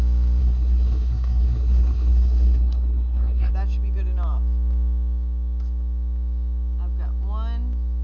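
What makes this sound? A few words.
mains hum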